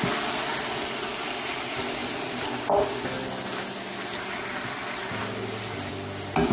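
Chicken breast pieces and garlic sizzling in a little oil in a metal pan as a wooden spoon stirs them. The spoon knocks sharply against the pan once about two and a half seconds in and a few times near the end.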